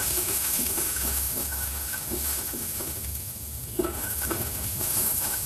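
Peanuts frying in a little hot oil in a nonstick pan, a steady sizzle under repeated strokes of a silicone spatula stirring and scraping them around. The stirring eases a little past halfway, then picks up again.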